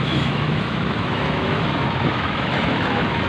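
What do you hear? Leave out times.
Steady street traffic noise: motor vehicles running and passing on the road alongside.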